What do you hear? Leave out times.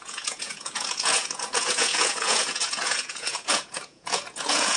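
Pepper stir-fry vegetables shaken from a plastic bag into a ceramic slow-cooker insert: a continuous irregular rattle of pieces dropping and clattering onto the crock, with the bag crinkling.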